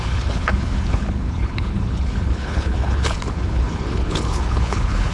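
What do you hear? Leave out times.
Steady wind rumbling on the microphone, with a few faint, sharp clicks scattered through.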